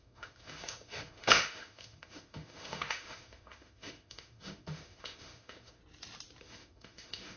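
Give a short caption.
Clear slime being worked by hand, making irregular crackling clicks and pops, with two busier flurries.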